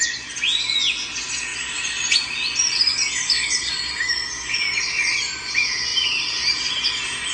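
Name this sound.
bird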